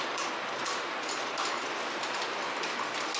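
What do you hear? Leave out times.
Small, irregular clicks and ticks of a screwdriver working the terminal screw of a three-way light switch as a looped wire is tightened under it, over a steady background hiss.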